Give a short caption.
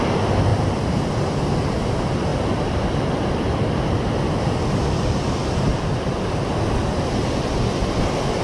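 Water rushing over a canal spillway, a steady, even roar that holds unchanged throughout.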